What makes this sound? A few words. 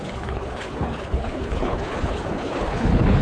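water splash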